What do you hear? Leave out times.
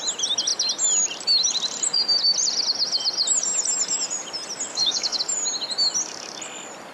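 Several small songbirds singing rapid, high-pitched trills and chirps that overlap one another, coming in spells with short lulls, over a faint steady hiss.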